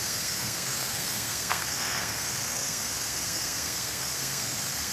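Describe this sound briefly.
Phoenix gelcoat spray gun hissing steadily as it sprays gelcoat, over a steady low hum.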